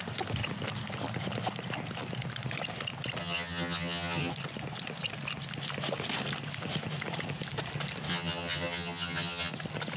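Bottle-baby goat kid suckling milk from a bottle nipple: a quick, irregular run of small wet sucking clicks and smacks.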